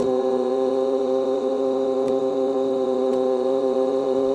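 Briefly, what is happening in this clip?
BMW K1200R's inline-four engine and exhaust running under steady load while riding, its pitch climbing slowly as the bike gently gains speed.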